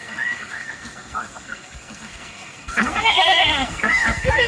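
A goat bleats once about three seconds in: one loud, quavering bleat under a second long. Softer, short high calls sound before and after it.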